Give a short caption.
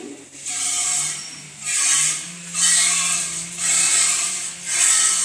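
Hand-milking into a metal pail.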